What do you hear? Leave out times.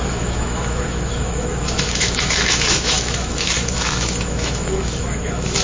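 Foil wrappers of trading card packs being torn open and crinkled, in scattered bursts of short crackling sounds, with cards being handled in between.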